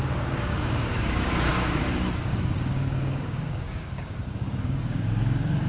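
Motor vehicle engine rumble, swelling and fading as a vehicle passes, then a second swell near the end as another one goes by.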